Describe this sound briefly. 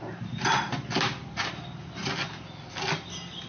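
A cleaver chopping ginger-like root and spices on a cutting board.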